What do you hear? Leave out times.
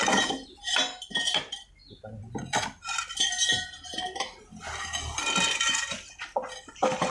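Loose steel pipes clanking together as they are gathered up by hand: a string of sharp metal knocks, several of them ringing on, with longer rattling and scraping stretches in between.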